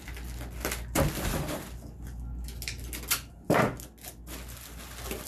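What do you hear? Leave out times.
Plastic bubble wrap rustling and crinkling as it is handled and wrapped around a small box, with irregular crackles and sharp clicks.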